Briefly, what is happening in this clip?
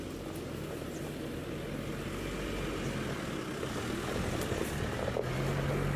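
Jeep Wrangler engine running at low speed as it climbs a dirt forest track, growing louder as it approaches and passes close by, with a few sharp cracks from the tyres over stones and twigs.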